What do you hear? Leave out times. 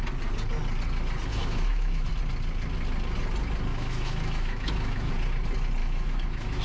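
Tractor engine running steadily, with a few sharp knocks over it.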